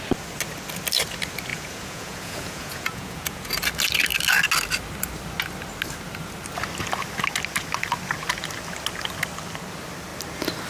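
Eggshells cracked against a knife blade and pulled apart over a wooden bowl: a dense run of crackly clicks about three and a half seconds in, with scattered small taps and clicks before and after.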